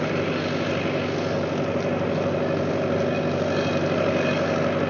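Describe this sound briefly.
Fordson Major tractor engine running steadily under load as it pulls a plough, growing gradually louder as the tractor comes closer.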